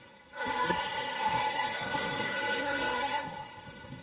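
WAP-7 electric locomotive sounding its air horn: one steady blast of several tones together, about three seconds long, starting suddenly about half a second in.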